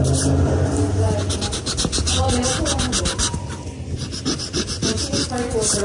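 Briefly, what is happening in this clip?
Eraser scrubbing back and forth on paper in quick strokes, rubbing out pencil lines.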